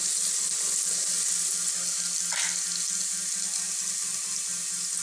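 Hot oil sizzling in a pan with crushed garlic and spices, a steady hiss, as salt is poured in. A brief tap about two and a half seconds in.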